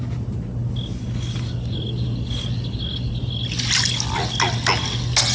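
A near-quiet gap in the VHS playback heard through a phone speaker: a low steady hum and a faint high-pitched chirp repeating about twice a second. About three and a half seconds in, the next trailer's sound starts up quietly.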